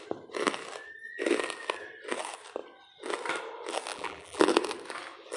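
Lumps of dry charcoal crunching and crackling in repeated short, sharp bursts, a little more than one a second.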